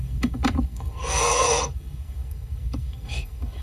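A few faint clicks, then a man's breath lasting just under a second, and a shorter breath near the end, over a low steady hum.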